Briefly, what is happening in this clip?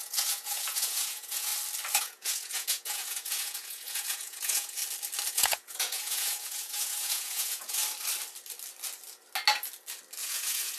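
Plastic courier mailer bag and packaging crinkling and rustling as a parcel is cut open and unpacked.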